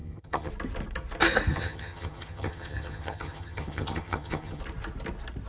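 A cat pawing and scratching at a window pane, its claws making rapid tapping and scraping on the glass, with a louder knock about a second in.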